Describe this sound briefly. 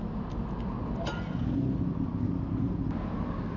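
Steady outdoor rumble of road traffic.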